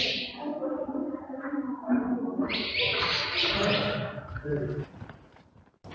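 Cave swallows chirping in quick clusters of short, high calls, one cluster at the start and another about two and a half seconds in.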